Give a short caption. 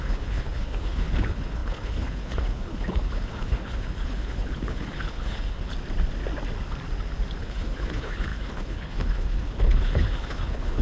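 Kayak paddle strokes dipping and splashing in calm water, with water lapping at the hull over a steady low wind rumble on the microphone.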